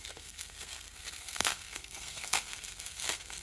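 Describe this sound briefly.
Packaging wrap crinkling as it is handled and unwrapped.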